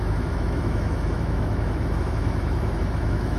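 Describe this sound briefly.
An engine running steadily at a constant speed, a low hum that does not change.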